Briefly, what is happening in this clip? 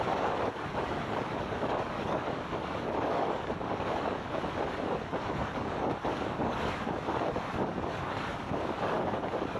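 Wind buffeting the microphone of a motorcycle-mounted camera at highway speed, a loud unsteady rush that gusts up and down.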